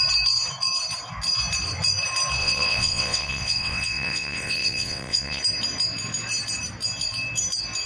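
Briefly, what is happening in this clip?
A bell rung rapidly and without pause, its clear ringing tones held steady, with a low rumble underneath.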